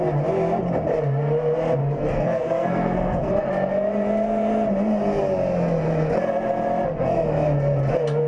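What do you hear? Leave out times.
Renault Clio Sport rally car's four-cylinder engine, heard from inside the cabin and driven hard on a stage.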